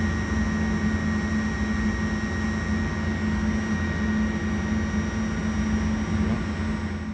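Wind tunnel fan running steadily at its top speed (50 Hz drive setting): a steady rush of air with a low hum and faint steady high tones. It fades out quickly just before the end.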